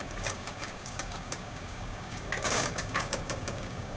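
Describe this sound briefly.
Irregular light ticks and taps close to the microphone.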